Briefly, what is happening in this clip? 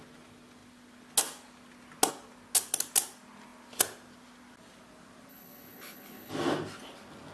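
Small neodymium magnetic balls clicking sharply together as a block built of them is pressed and adjusted by hand.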